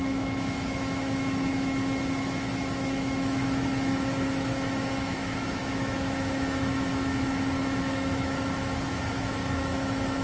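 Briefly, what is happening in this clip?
Doosan DCM 2740 CNC bridge mill running under power: a steady machine hum with one strong low tone and several fainter higher tones.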